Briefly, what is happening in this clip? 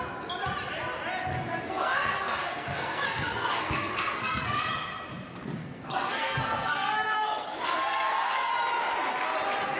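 A basketball dribbled and bouncing on a hardwood gym floor during live play, with players and spectators shouting and talking, all echoing around a large gym.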